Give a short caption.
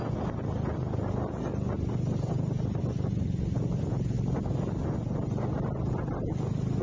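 A motorcycle engine running steadily under way, with wind noise on the microphone.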